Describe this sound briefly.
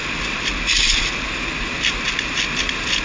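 Handling and movement noise on a gear-mounted camera: rustling and scraping as the wearer shifts against mossy rock and dry leaves, over a low steady rumble.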